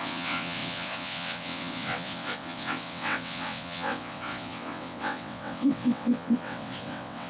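Dry tall grass rustling and swishing, with a dog giving four quick, short barks about five and a half seconds in.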